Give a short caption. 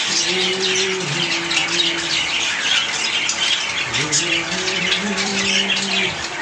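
Many small cage birds, finches and budgerigars, chirping and chattering together in a constant dense twitter. A low humming tone comes and goes underneath several times.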